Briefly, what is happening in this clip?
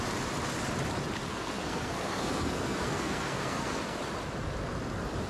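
Sea surf breaking and washing over a rocky shoreline, with wind buffeting the microphone.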